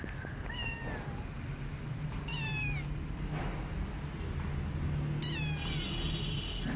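Kitten meowing three times, thin high calls that fall in pitch, with a few sharp knocks just at the start.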